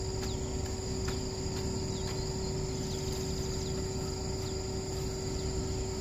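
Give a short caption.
Steady chorus of insects chirring, several unbroken pitches sounding at once.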